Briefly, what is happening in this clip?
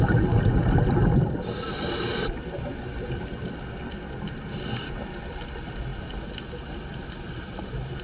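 A scuba diver breathing through a regulator underwater.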